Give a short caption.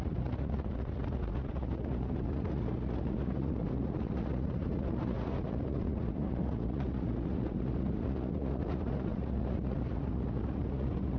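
Loud, steady rush of freefall wind buffeting a skydiver's camera microphone.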